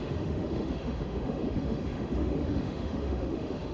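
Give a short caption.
Empty ethanol tank cars of a CN freight train rolling past, a steady rumble with the clickety-clack of wheels over the rail joints.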